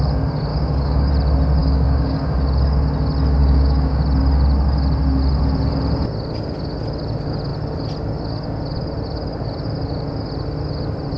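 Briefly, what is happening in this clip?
Outdoor evening ambience: a steady, rapidly pulsing high-pitched insect chorus over a low rumble.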